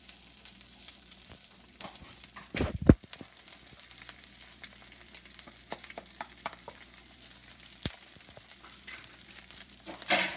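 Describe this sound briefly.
Rice and an egg sizzling in a nonstick frying pan: a steady frying hiss with scattered small clicks.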